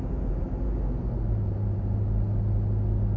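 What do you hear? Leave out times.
A car driving along a road, heard from inside: steady low tyre and road rumble with a low engine drone.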